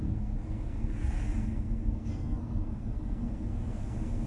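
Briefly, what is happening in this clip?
BMW E39 535i V8 driving: a steady low rumble of engine and tyre/road noise.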